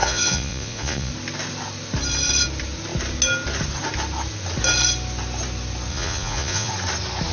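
Metal spoon stirring a spice paste frying in oil in a cooking pot, scraping and clinking against the pot's side four times with short ringing clinks, over a low sizzle.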